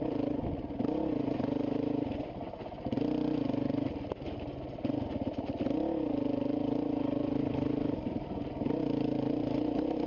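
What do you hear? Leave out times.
Honda CRF450X single-cylinder four-stroke dirt bike engine running under riding load, its pitch rising and dipping again and again as the throttle is opened and rolled off.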